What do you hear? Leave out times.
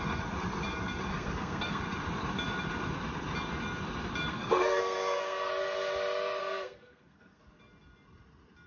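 Steam-hauled freight train rolling past close by.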